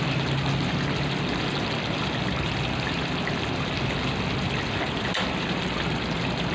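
Coconut-milk stew of green papaya and malunggay simmering in an aluminium pan over a gas flame: a steady bubbling hiss with a low hum underneath. A single sharp click about five seconds in.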